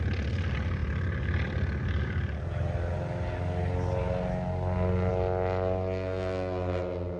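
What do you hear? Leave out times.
Grumman HU-16 Albatross amphibian's twin radial piston engines and propellers running at takeoff power as it runs along the water, lifts off and climbs past.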